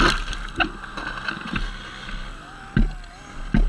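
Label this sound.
clatter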